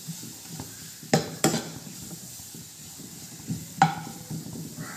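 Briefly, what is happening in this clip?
A metal spoon stirring sliced onions and spice powder frying in a nonstick pan: a steady sizzle under irregular scrapes and sharp knocks of the spoon against the pan.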